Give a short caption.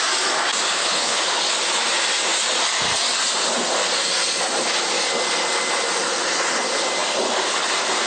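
Pet grooming blow dryer, a hose-and-nozzle force dryer, blowing a steady rush of air into a dog's thick coat.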